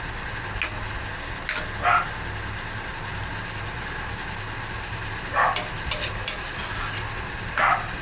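Metal spoon stirring a thick stew in a stainless steel pan: scattered clinks and scrapes against the pan over a steady low hum. A few short, sharper sounds come about two, five and a half and seven and a half seconds in.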